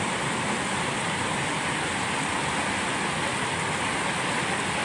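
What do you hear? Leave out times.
Mountain stream rushing and tumbling over boulders, a steady, even roar of water.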